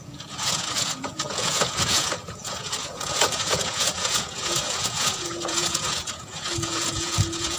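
Rapid, irregular clicking and rattling from fishing tackle being handled at a reel, with a faint steady hum underneath.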